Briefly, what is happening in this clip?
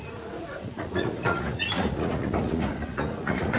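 Irregular metallic clanks and knocks, with brief squeaks, from a horse-drawn 16-ton railway wagon being hauled along the rails.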